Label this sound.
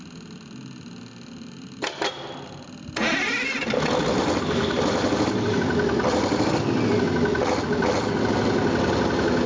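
diesel engine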